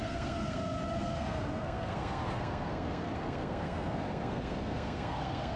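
FPV freestyle quadcopter's brushless motors (iFlight Cyber Xing 2207.5 1777kv) whining under a heavy rush of wind and prop wash, heard from the drone's own camera. The whine holds steady for a second or so, then rises and dips as the throttle changes.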